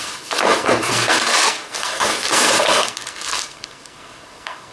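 Plastic mailer bag crinkling as it is handled and opened, with a couple of sharp crackles about half a second in. It settles to faint ticks after about three and a half seconds.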